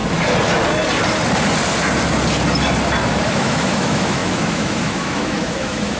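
Steady rushing and splashing of water as a side-launched ship's hull hits a canal and throws up a large wave that surges over the bank.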